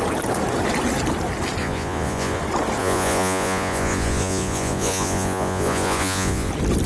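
Wind rumbling on the microphone over water sloshing against a kayak, with faint splashes of double-bladed paddle strokes now and then.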